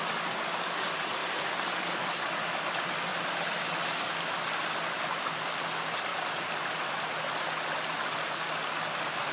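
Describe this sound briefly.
Shallow mountain creek flowing over rocks: a steady rush of running water.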